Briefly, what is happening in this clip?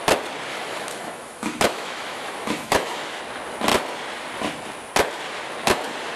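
Black Cat Ascension compound firework cake firing a continuous string of shots.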